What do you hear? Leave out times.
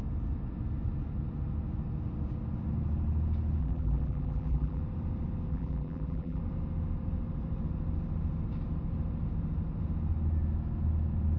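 KK-MJ26HF small bus's diesel engine and drivetrain running while under way, heard from inside the cabin, the engine note rising and falling with changes of speed.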